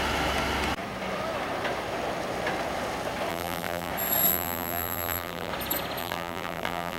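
Diesel city bus engine running as the bus drives past, cut off abruptly about half a second in. Then heavy construction machinery and traffic noise from a building site, with a brief high-pitched beeping tone about halfway through.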